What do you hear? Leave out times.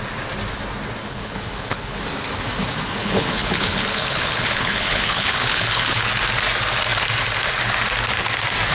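H0-scale Fleischmann model train running on the layout's track: a steady rattling hiss of small wheels on the rails, swelling as the train passes close.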